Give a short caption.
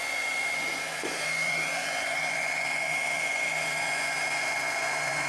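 Hair dryer blowing a Dutch pour, running steadily with a high whine.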